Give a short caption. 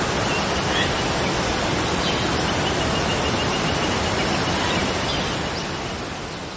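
Steady roar of a waterfall pouring into its plunge pool, with a few faint high bird chirps.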